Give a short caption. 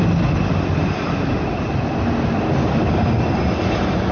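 Busy city-street traffic: a steady rumble of idling and slow-moving cars.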